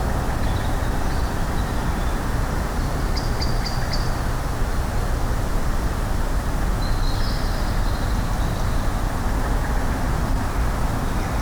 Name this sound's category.
Soundscapes > Nature